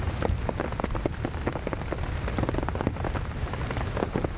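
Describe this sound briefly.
Heavy rain falling steadily in a forest, thick with many sharp close drop hits.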